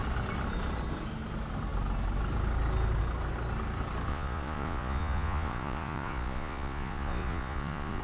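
An engine running with a low, steady rumble that swells about two to three seconds in.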